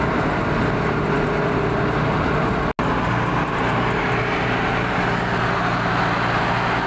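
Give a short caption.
Steady road and engine noise of cars cruising at highway speed, heard from inside a car, with a constant low engine drone.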